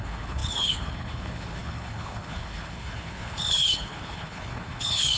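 Three short, harsh, high-pitched bird squawks: one about half a second in, then two more near the end, about a second and a half apart, over a steady low rumble.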